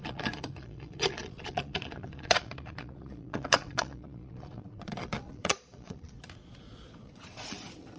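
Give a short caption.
Irregular sharp clicks and knocks of hard plastic as the latch and bracket on the Milwaukee M18 pipeline inspection camera's housing are worked by hand.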